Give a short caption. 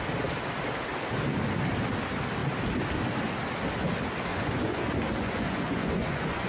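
Heavy rain pouring steadily, with thunder rumbling low several times.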